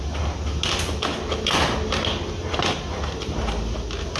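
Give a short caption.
Scattered light clicks and taps of hands and a tool working an 8 mm bolt on a scooter's engine casing, irregular.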